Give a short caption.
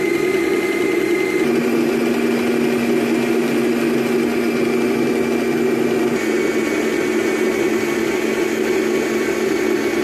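Electric stand mixer with a wire whisk beating fresh cream to make butter.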